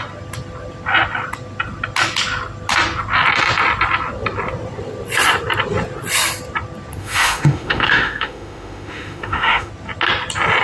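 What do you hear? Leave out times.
Lego Technic plastic pieces being handled and pressed together: about a dozen short, irregular clicks and rattles.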